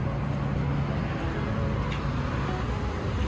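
Steady low rumble of a motor vehicle or road traffic, with a constant low hum and no sudden events.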